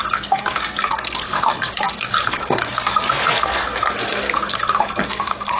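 Water trickling and dripping from the copper tiers of a tabletop cat water fountain into its ceramic bowl: a busy run of small plinks and splashes, over a faint steady hum from the plugged-in pump.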